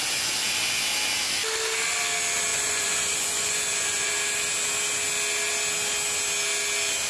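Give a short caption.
Angle grinder with a thin cut-off disc cutting into truck leaf-spring steel: dense grinding noise over a steady motor whine that sags in pitch a few times as the disc bites.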